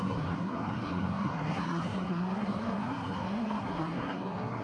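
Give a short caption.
A pack of banger racing cars running together on the track, many engines overlapping and rising and falling in pitch as they rev.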